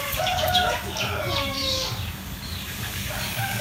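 Hill mynas giving faint, short chirps and whistled glides, with a few clicks.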